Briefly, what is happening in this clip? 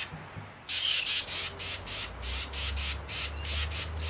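Carolina wrens giving their harsh, rapid scolding chatter in long runs, alarm calls at an intruder near the nest.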